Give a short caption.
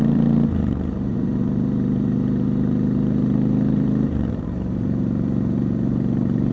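Triumph Scrambler 1200 XC's 1200 cc parallel-twin engine under way, heard raw from the rider's seat.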